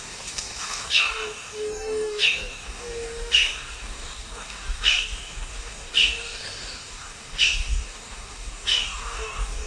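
Birds calling in the wild: a harsh call repeated about eight times, roughly once every second and a bit. A lower, drawn-out note sounds a few times, and a low rumble runs underneath.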